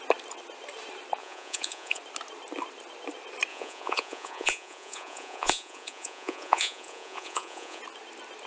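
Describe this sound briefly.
A person chewing and crunching chunks of dry eating clay close to the microphone: a run of sharp, crisp crunches and clicks.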